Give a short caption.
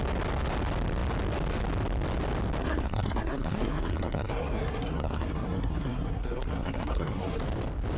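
Steady driving noise inside a classic car on the move, engine and tyre noise mixed with wind rushing in through the open side window and buffeting the microphone.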